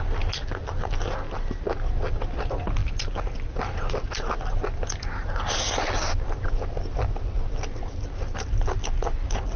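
Eating sounds of a person feeding herself rice and pork by hand, close to a clip-on microphone: a steady run of short bites and chewing clicks, with one louder noisy burst about five and a half seconds in.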